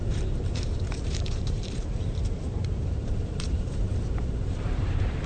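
Dry fallen leaves and grass crackling and rustling underfoot in irregular crunches, with a brief louder rustle near the end, over a low steady rumble.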